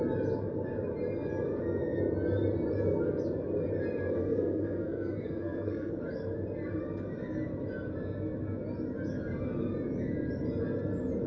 Plaza Simon Bolivar, Valparaíso, Chile - playground swings and train, contact mic
stereo contact microphone attached to the railing around a kid's train
Región de Valparaíso, Chile, 30 November